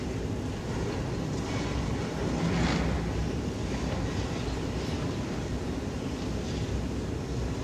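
Demolition machinery at work: the steady low rumble of a long-reach demolition excavator's diesel engine running, with a louder swell about three seconds in.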